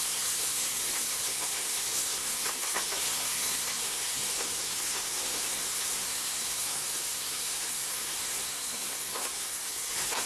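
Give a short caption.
Carrot sticks and mushrooms frying in oil in a nonstick pan: a steady sizzling hiss, broken by a few clicks.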